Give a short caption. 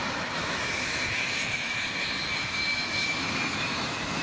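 English Electric Lightning's twin Rolls-Royce Avon turbojets running at idle, a steady jet roar with a high whine.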